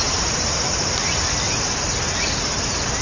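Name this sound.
insects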